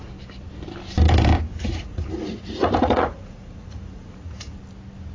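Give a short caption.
A takeout food cup being put down on the tabletop.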